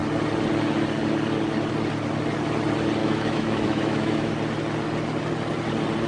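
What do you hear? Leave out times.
Quicksilver ultralight's engine and propeller running in flight.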